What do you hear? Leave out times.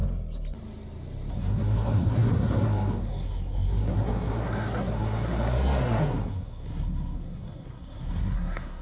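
A hatchback car's engine revving in repeated surges as it works its way out of deep mud.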